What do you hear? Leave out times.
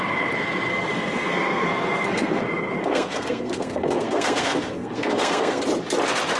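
Steady rumble and high whine of turbine machinery running on an airfield flight line.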